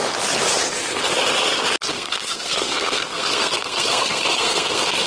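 Plastic bags and camping gear crinkling and rustling as a cyclist's kit is packed up, a busy crackly handling noise broken by one brief gap about one and a half seconds in.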